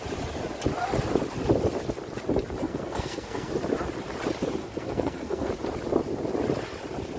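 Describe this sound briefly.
Wind buffeting the microphone over open sea, with water washing and splashing against the hull and outriggers of a small outrigger fishing boat.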